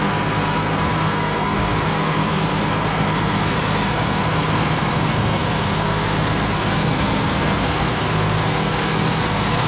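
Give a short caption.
A vehicle engine running steadily at idle under a constant broad hiss.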